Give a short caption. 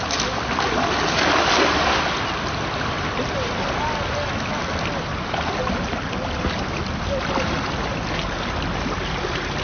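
Water running steadily.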